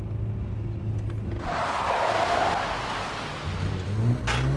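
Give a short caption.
A car driven hard, engine revving.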